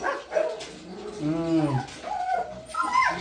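Golden retriever puppies whining and yelping: a few short yelps and one longer whine that rises and falls about halfway through.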